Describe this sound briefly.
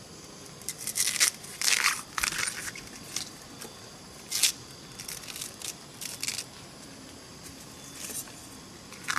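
Fibrous plant sheaths being torn and crackled by hand, most likely husks stripped off bamboo shoots. The sound comes in several short bursts of tearing and crackling with quiet stretches between.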